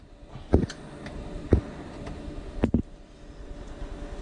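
Three sharp clicks and knocks about a second apart, with a few lighter ticks, from cables and connectors being handled and plugged into the back of a rack server, over the steady hum of running rack equipment.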